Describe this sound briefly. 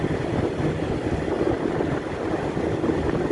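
Motorcycle engine running at a steady cruise, heard close up from the rider's seat, over a haze of wind and road noise.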